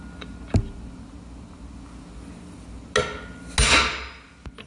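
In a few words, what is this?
hammer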